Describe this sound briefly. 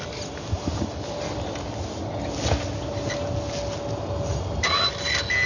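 Axial Ryft RBX10 RC rock bouncer's electric motor and drivetrain whining in bursts as the throttle is worked, the pitch wavering up and down, with tires scrabbling and knocking on rock as it climbs a rock ledge.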